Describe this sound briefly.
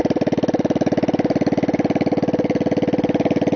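Small gasoline engine of a homemade boat motor running through a homemade exhaust-wrapped muffler, a steady rapid putter.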